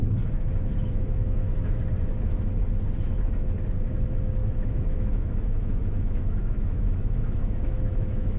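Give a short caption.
Claas Lexion 670 combine harvester running: a steady low rumble with a thin, even whine held above it.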